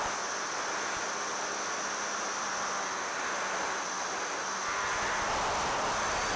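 Steady hissing rush of air and motor noise from a small electric RC plane in flight, picked up on board; the low rumble thickens about four and a half seconds in.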